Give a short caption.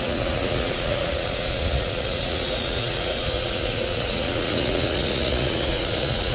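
Parrot AR.Drone 2.0 quadcopter hovering, its four motors and propellers making a steady whine whose pitch wavers slightly; it runs on freshly replaced propellers, gears, shafts and bearings. A few short low rumbles, like wind on the microphone, come and go.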